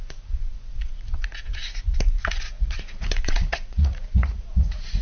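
Paper sticker-book pages being flipped by hand: rustling and crinkling paper with small clicks, and a few dull bumps of handling about three and a half to four and a half seconds in.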